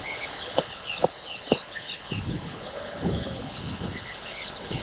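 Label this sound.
sheep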